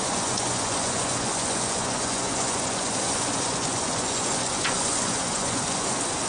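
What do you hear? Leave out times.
Beef burger patties and sliced onions sizzling on a Blackstone propane flat-top griddle kept at low heat: a steady frying hiss.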